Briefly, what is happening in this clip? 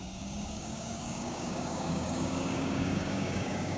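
Four-wheel-drive ute's engine working in soft sand as it drives up and turns.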